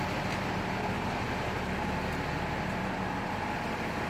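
A steady low mechanical hum with a faint drone beneath it.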